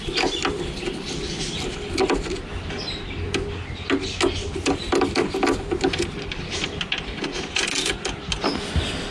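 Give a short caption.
Irregular clicks and knocks of a Singer sewing machine's plastic casing and metal mechanism being handled, pried at and worked with a screwdriver, as the clipped-in casing is taken off.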